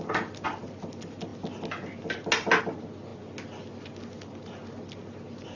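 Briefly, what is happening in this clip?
Serotine bat chewing its food with its mouth open.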